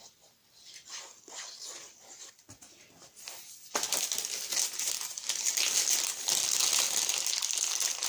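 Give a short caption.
Light scattered taps and paper rustles.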